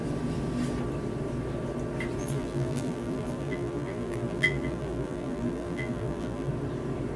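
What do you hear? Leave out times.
A steady low hum with a faint high tone, broken by a few brief clinks and rubbing noises.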